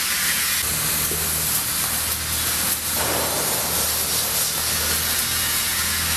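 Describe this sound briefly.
Spray foam gun hissing steadily as it sprays closed-cell polyurethane foam onto a metal wall, with a low steady hum underneath.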